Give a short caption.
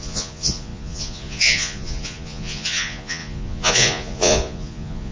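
Raw eggs being cracked open with a knife: a series of sharp taps and cracks of the blade against the eggshell.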